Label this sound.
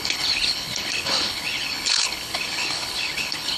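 bush ambience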